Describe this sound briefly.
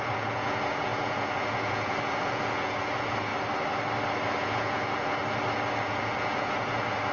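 Fehlmann Picomax 50 milling machine spindle running steadily at about 1350 RPM, driven by its three-phase induction motor on the low-speed winding, fed at 100 Hz from an inverter. A steady hum with several steady tones over a hiss.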